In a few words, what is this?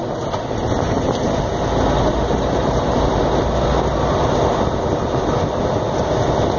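truck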